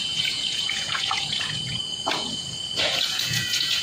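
Small splashes and drips of a topwater lure being retrieved across the surface of the river: one sharp splash about two seconds in and a cluster of quick splashy ticks near the end, over a steady high drone of insects.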